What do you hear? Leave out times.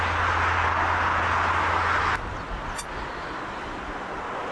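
Jet airliner engines on approach and landing, a steady rushing jet noise.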